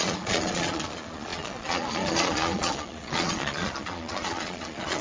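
Excavator-mounted hydraulic breaker hammering rock in rapid, uneven metallic blows, over the steady hum of the excavator's engine.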